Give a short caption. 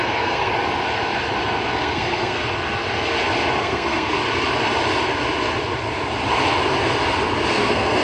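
Jet engines of a twin-engine widebody airliner running at high power as it rolls down the runway, with a steady whine over a broad roar.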